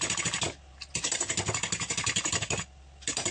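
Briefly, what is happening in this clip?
A metal fork beating egg white in a ceramic plate, its tines clicking rapidly against the plate in three quick bursts.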